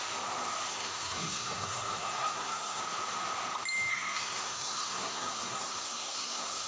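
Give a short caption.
Pet grooming dryer running steadily: a loud hiss of blown air over a motor whine.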